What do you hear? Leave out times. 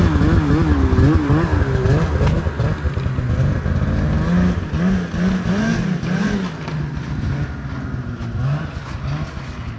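Ski-Doo snowmobile's Rotax 700 two-stroke twin engine revving.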